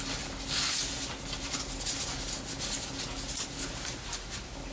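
Soft rustling and scraping of origami paper as fingers press and crease a fold against the table, with one sharper paper click about three and a half seconds in. A faint steady hum runs underneath.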